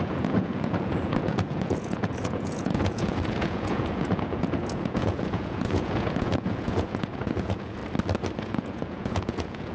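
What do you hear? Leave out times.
Fireworks finale.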